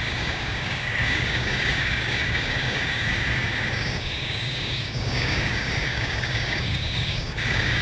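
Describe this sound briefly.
Powerboat running at speed: a steady engine drone under the rush of its churning wake, with wind buffeting the microphone.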